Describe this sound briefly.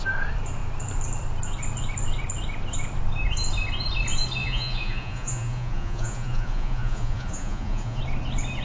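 Eastern wild turkey yelping.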